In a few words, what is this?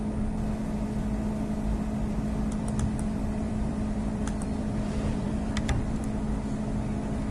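hum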